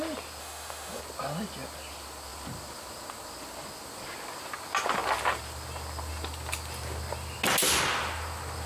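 Pneumatic nail gun driving nails into rough-sawn wooden siding: two sharp, loud shots, one about seven and a half seconds in and one at the very end, after a few lighter knocks about four and a half seconds in. A low steady hum runs behind from about halfway.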